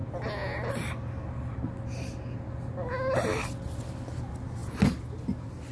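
Pug whining in two short, high cries, wanting to go out. A single sharp knock about four and a half seconds in is the loudest sound.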